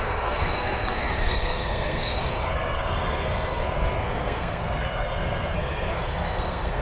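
Electric motor and propeller whine of a Durafly Spitfire Mk24 RC foam model flying past: a thin high whine that steps up in pitch a couple of seconds in, holds, then drops away near the end as the plane goes by. Wind rumble on the microphone underneath.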